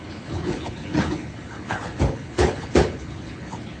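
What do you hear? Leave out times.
Chinese cleaver slicing green peppers into rings on a cutting board: irregular knocks of the blade hitting the board.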